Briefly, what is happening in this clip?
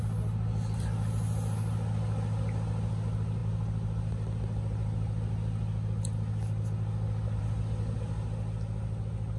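Boat engine droning steadily at a low, even pitch.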